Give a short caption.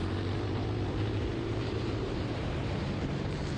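Yamaha racing quad's engine at race pace, heard from on board, its pitch rising and falling as the throttle is worked through the corners, with a steady rush of wind noise.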